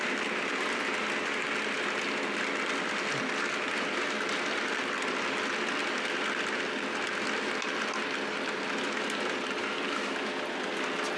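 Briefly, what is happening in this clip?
HO-scale model freight train running on the layout track: a steady hum with the rolling rattle of the cars, and a few sharp clicks along the way.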